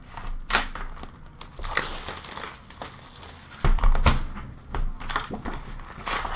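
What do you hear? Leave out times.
A cardboard hobby box of Upper Deck hockey cards being torn open by hand, with the wrapped packs crinkling as they are pulled out and stacked, in irregular bursts of tearing and rustling with a few soft thumps.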